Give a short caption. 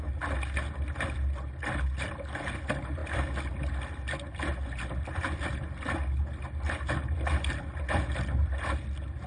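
Wind buffeting the microphone of a camera mounted on a Laser dinghy's deck, over water rushing and splashing against the hull as the boat sails fast through chop. The noise is steady and loud, with a dense crackle of spray throughout.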